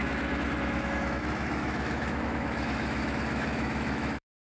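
Heavy diesel engines idling with a steady, evenly pulsing low chug. The sound stops abruptly about four seconds in.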